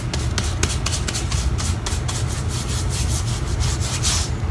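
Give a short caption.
Rapid, scratchy rubbing strokes as graphite chalk paint is worked lightly through a laser-cut mylar stencil onto a wooden floor. The strokes come in spells with a few short pauses, over a steady low hum.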